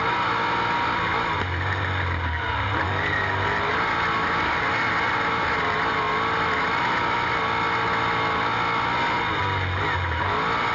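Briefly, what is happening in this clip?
Sprint car's V8 engine heard from the onboard camera in the cockpit.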